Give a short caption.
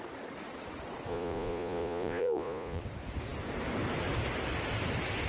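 Sea surf washing on a rocky shore, with wind buffeting the microphone.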